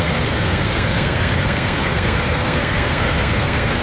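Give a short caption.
A waterfall in strong flow, rushing steadily.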